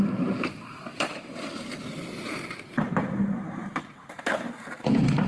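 Skateboard wheels rolling on asphalt, broken by several sharp clacks of the board popping, hitting and sliding on a homemade wooden grind box. The rolling grows louder for a stretch near the end.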